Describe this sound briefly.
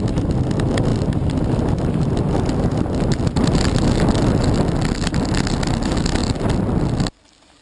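Wind buffeting the microphone of a camera riding on a mountain bike, mixed with tyre rumble and rattling over a gravel road.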